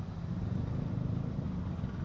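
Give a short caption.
Heavy road traffic of motorcycles, scooters and cars crossing the tracks.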